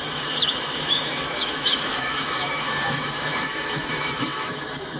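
Low, steady drone of the approaching freight train's EMD diesel locomotives, with birds chirping several times.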